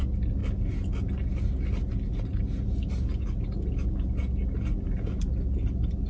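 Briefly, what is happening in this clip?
Close-up chewing and mouth sounds of someone eating, a scatter of small wet clicks and crunches over a steady low hum inside a car.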